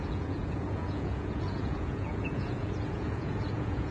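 Steady low rumble of outdoor city ambience, with faint, scattered bird chirps.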